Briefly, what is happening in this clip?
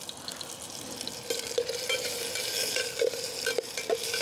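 Raw sausages sizzling in hot olive oil in a stainless steel Zebra billy pot over a wood fire, the sizzle growing louder.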